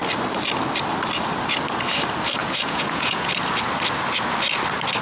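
Knife blade scraping the resinous underlayer of silver birch bark in short, irregular strokes, about two or three a second, shaving off fine dust for a fire-lighting dust pile.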